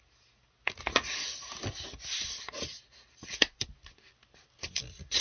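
A sheet of A4 paper being folded lengthwise in half: rustling and short crisp crackles as it is handled and creased, starting about a second in.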